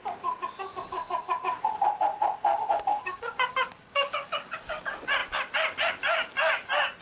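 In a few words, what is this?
toy monkey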